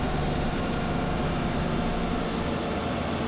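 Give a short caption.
Turbocharged Volvo B230 FK four-cylinder engine running loud and sustained on a chassis dynamometer during a power run, its boost raised to about 0.8 bar by a T-piece in the wastegate line.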